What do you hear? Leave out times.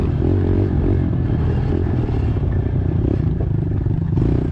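Pit bike engine running steadily on a dirt trail, its revs rising and falling with the throttle.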